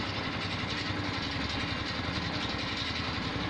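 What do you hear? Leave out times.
Small single-cylinder petrol engine running steadily, driving a dough mixer through a worm-gear reducer.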